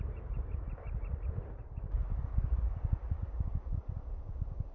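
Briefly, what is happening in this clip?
Wind buffeting the microphone: an uneven, gusty low rumble.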